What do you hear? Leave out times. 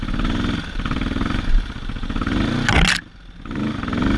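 Husqvarna TE450 dirt bike's single-cylinder four-stroke engine revving up and down while being ridden, with a few sharp knocks from the bike along the way.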